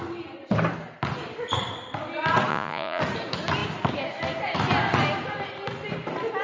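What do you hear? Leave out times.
Volleyballs being struck and bouncing on the gym floor over and over at an irregular pace during group drills, mixed with the players' indistinct voices and calls, all echoing in a large sports hall.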